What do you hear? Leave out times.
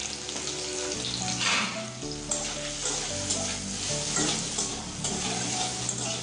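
Soya chunks sizzling as they fry in hot oil in a kadai, stirred with a metal spatula that scrapes and clicks against the pan.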